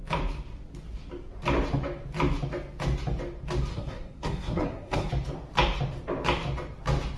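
Kitchen knife slicing an onion into rings, each stroke a short knock against the cutting board, about two a second with an uneven rhythm.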